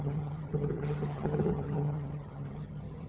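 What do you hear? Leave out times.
Suzuki Jimny's engine running as it drives slowly along a rough dirt track, a steady low drone that swells and eases, with occasional knocks and rattles from the body over the bumps.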